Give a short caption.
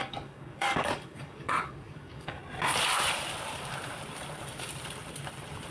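Spatula knocking and scraping against a non-stick frying pan while a spinach omelette cooks.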